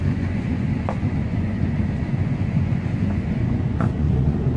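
Steady low rumble of background noise, with two faint clicks, one about a second in and one near the end.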